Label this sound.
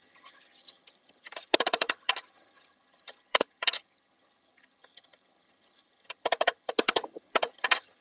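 hammer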